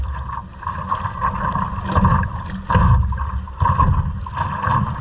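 Water splashing and lapping against a stand-up paddleboard as it is paddled, heard close up from a camera on the board's deck, with louder surges roughly every second from about two seconds in and wind buffeting the microphone.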